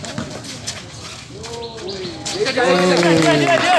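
Voices shouting out during a basketball game: long drawn-out calls that start about halfway through and grow loud in the last second or so, after a few short taps and scuffs from play on the court.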